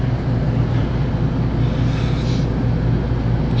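Steady low machine hum, with a faint brief hiss a little past the middle.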